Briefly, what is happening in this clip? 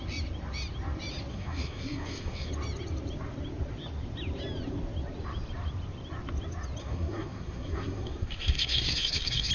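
Birds calling over and over above a steady low rumble.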